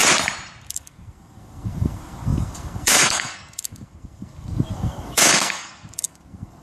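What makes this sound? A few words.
revolver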